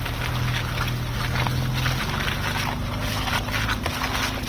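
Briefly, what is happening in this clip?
1991 Suzuki Sidekick driving slowly over a rough gravel and dirt track. Its engine hums steadily under the crunch and crackle of tyres rolling over stones and gravel.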